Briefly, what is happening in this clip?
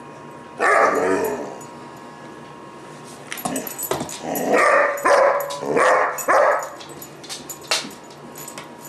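German shepherd puppy, about 4-5 months old, in a barking fit.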